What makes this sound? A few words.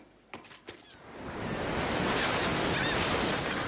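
ocean wave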